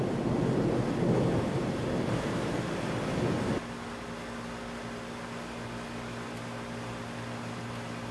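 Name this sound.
thunder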